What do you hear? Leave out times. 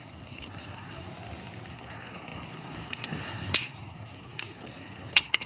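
Shells and legs of small freshwater crabs cracking and snapping as they are broken apart by hand, heard as scattered sharp clicks over a steady background hiss.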